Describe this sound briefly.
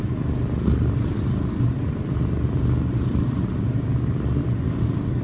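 Cat purring steadily up close, a continuous low rumble, while a newborn kitten nurses at its mother.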